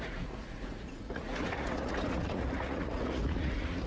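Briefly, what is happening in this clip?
Downhill mountain bike descending a rough rocky trail: tyres rolling over rock and gravel, with the bike rattling and knocking over the bumps and wind buffeting the camera microphone.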